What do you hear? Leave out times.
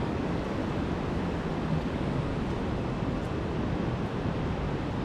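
Steady rushing ambience of distant surf and light rain, with a low wind rumble on the microphone.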